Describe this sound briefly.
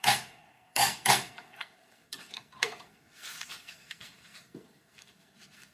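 Torque wrench tightening a 1/2-inch grade 8 bolt in a vise to 90 foot-pounds.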